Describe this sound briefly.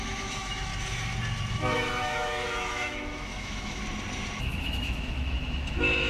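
Freight diesel locomotive horns: a short blast, a longer one.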